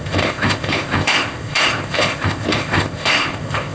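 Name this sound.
refrigerator items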